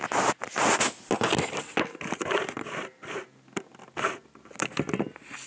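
Irregular rustling, scraping and sharp knocks close to a phone microphone: the sound of the phone being handled and moved about.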